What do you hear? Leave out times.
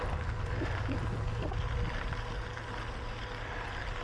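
Steady wind rumble on the microphone and road noise of a bicycle riding along, with a few faint ticks.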